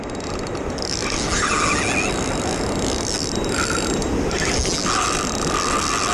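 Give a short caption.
Fishing reel's drag clicking rapidly as a hooked salmon runs and pulls line off the spool.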